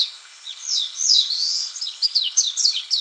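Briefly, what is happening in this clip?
A songbird singing.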